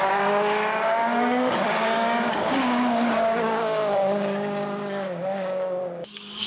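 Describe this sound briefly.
Rally cars driven hard on a tarmac stage, their engines revving up and down through the gears as they pass. The sound is a string of short clips that change abruptly several times.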